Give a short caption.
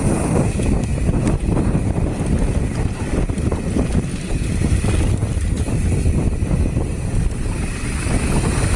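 Wind buffeting an action camera's microphone during a fast mountain-bike descent, over a steady rumble of knobby tyres on a dirt trail and frequent clatters from the bike jolting over bumps.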